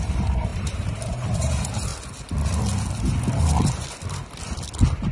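Two Rottweilers playing close to the microphone: snuffling and breathing sounds, with their paws scuffing and crunching gravel, and a run of short scuffs over the last two seconds.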